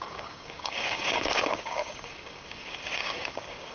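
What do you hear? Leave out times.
Baitcasting reel and rod being cast and worked.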